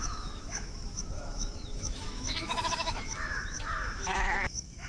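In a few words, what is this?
animal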